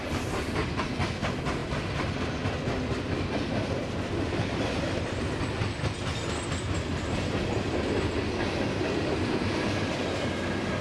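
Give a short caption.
Norfolk Southern coal train's open-top hopper cars rolling past: a steady rumble of steel wheels on rail with clickety-clack over the rail joints.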